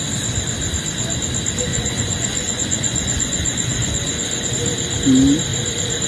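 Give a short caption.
Crickets trilling steadily at night.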